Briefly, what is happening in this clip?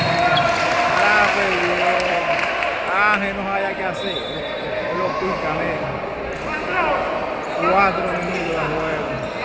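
Basketball bouncing on a wooden gym court during play, mixed with voices of players and spectators calling out, echoing in a large hall.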